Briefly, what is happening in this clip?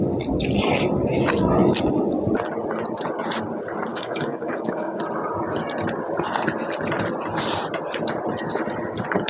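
Close-up chewing of two people eating rice and curry with their hands, with many small wet clicks and soft squelches of fingers mixing rice and curry on the plate.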